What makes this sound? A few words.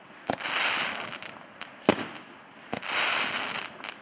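firework cake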